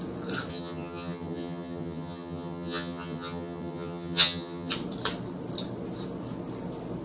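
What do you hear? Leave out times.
Close-up eating sounds of fried chicken eaten by hand.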